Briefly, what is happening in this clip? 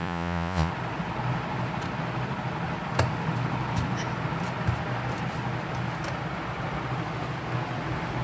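A steady low hum with scattered small clicks and taps of a hand screwdriver fitting screws into a laptop's bottom cover.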